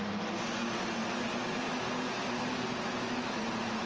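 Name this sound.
tractor engine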